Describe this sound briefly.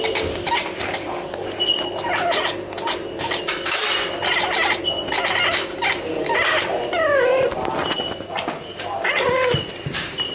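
Bengal cat chattering and chirping at birds it cannot reach: many short calls, a few with a falling pitch.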